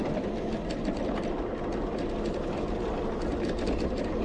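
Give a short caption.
Steady rumble of wind and tyres as a Sondors MadMods electric bike rides over a rough grassy field, with scattered short rattles and clicks from bumps.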